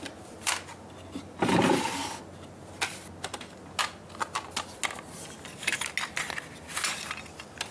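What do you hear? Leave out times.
Irregular sharp clicks and knocks, as of small hard objects being handled, scattered over a faint steady low hum.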